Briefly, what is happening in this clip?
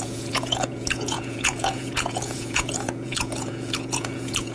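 Close-up crunchy chewing of raw sea cucumber: rapid, irregular crisp crunches and squelches from the firm, rubbery flesh.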